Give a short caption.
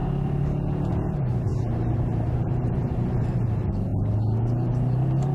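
Car engine running steadily, its pitch dipping and climbing back several times.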